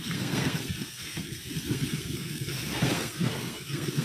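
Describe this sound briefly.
Wind buffeting a phone's microphone during a sledge ride over snow: a rough, uneven rush mixed with the noise of the sledge sliding along.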